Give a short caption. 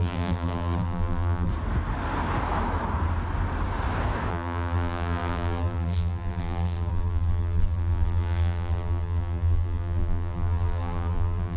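Car interior noise while driving in town traffic: a steady low rumble of engine and road.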